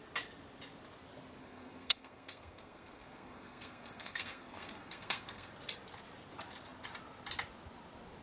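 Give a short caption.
Irregular sharp clicks and ticks at uneven intervals, a few of them louder snaps.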